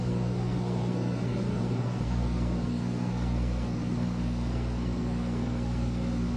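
Steady low hum of a running appliance motor, a few even tones over a low rumble, cutting off suddenly at the very end.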